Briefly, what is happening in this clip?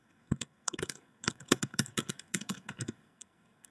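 Typing on a computer keyboard: a few scattered keystrokes.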